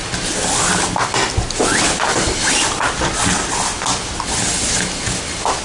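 Paracord being worked over and under the strands of a Turk's head on a pinned jig, with a metal fid. The cord is faintly rustling and sliding, with small irregular clicks and scrapes.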